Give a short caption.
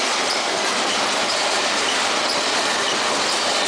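Double-stack intermodal freight train's well cars rolling past: a loud, steady noise of steel wheels on rail, with clacking over the rail joints and thin, high wheel squeal now and then.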